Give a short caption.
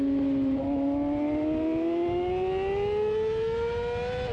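600-class racing motorcycle engine heard from on board, working through a corner: its pitch falls as the bike slows.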